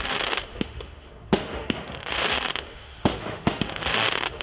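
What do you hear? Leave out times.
Fireworks display: a continuous barrage of aerial shots launching and bursting in quick succession, with many sharp bangs and crackles.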